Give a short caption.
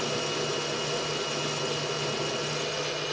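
Milling machine running steadily while a twist drill bores a tap-size hole for a 5/16 coarse thread into the metal die-stock blank.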